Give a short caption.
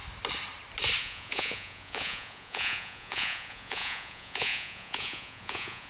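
Ka-Bar Becker BK2, a quarter-inch-thick 1095 carbon steel knife, chopping into a thick branch resting on a tree stump.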